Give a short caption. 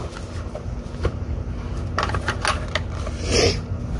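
Handling sounds from a cordless drill held in the hand, with its motor not running.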